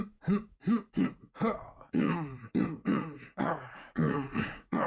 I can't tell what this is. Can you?
Sound effects > Human sounds and actions
voice grunts
Recording of myself making typical "arena shooter" grunting sounds, mildly processed, mono only.
groan, grunt, hurt, moan, ouch, ow, pain